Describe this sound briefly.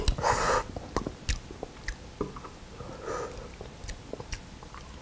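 A man eating: quiet chewing and mouth sounds, with small clicks of a metal spoon against a glass serving dish and a bowl as he ladles soup.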